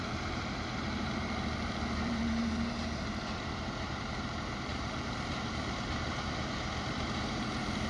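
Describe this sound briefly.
Heavy diesel engine of a tracked excavator running steadily under work, a low drone with a pulsing hum.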